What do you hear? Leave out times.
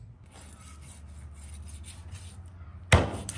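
Large kitchen knife cutting a raw rack of lamb ribs into single ribs on a thick wooden chopping board: sharp thunks as the blade goes through and strikes the wood, four in quick succession and two more later, with scraping and slicing through meat between them.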